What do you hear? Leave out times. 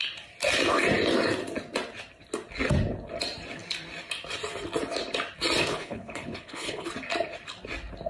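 Close-miked eating of spiced sheep's head meat: wet chewing, lip smacking and slurping in an irregular run of short bursts, with louder bites here and there.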